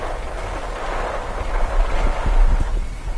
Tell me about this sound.
Soundscapes > Indoors
Rain falling on a skylight
Short recording of rain falling down on my skylight.